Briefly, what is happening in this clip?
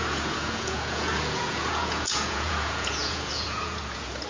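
Eating rice and curry by hand from metal plates: soft squelching and chewing, with occasional sharp clicks against the plates.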